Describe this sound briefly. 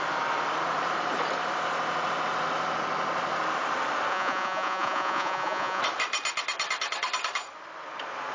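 Case 888 excavator's hydraulic hammer breaking stone in several bursts of rapid blows.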